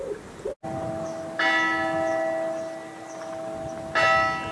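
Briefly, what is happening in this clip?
A pigeon cooing in a repeated phrase of short notes.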